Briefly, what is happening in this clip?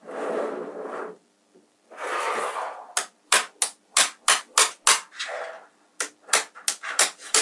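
Small magnetic balls clicking and snapping together as they are placed, with separate sharp clicks and quick runs of clicks, and short rattling, sliding passages as rows of balls are laid down and pushed into place.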